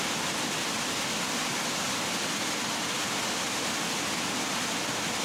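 Meltwater river pouring over a waterfall and through whitewater rapids: a loud, dense, steady rush of water. It cuts off abruptly near the end, leaving only a faint hush.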